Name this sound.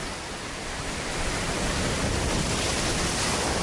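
ocean waves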